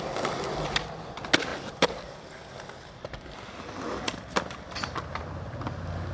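Skateboard wheels rolling on a concrete skatepark surface, broken by sharp clacks of the board hitting the ground. The two loudest clacks come close together about one and a half seconds in, and a few smaller ones follow between three and a half and four and a half seconds in.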